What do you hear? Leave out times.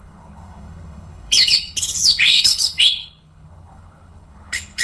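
Orange-headed thrush singing: two long runs of rapid, high-pitched notes.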